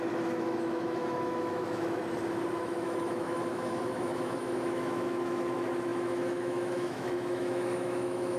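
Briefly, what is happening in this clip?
Inside a New Flyer D40LF diesel city bus travelling at speed: a steady drone of engine and drivetrain over road noise.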